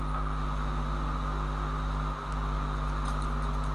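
Steady low electrical hum and microphone hiss, with a few faint computer-keyboard key clicks in the second half.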